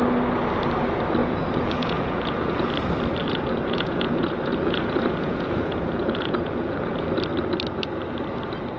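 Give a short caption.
Wind rushing over the microphone of a vehicle-mounted action camera, with road noise from a wet street.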